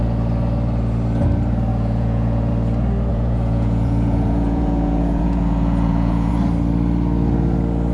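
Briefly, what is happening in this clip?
Kobelco mini excavator's diesel engine running steadily under load while the hydraulic arm digs and swings, with a few faint knocks.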